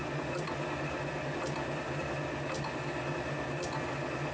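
Electric motor running steadily at about 1475 rpm off a Powtran variable-frequency drive: a low hum with faint ticks about once a second. The drive's carrier frequency has been raised, which has fixed its frequency noise, so little of the usual VFD whine remains.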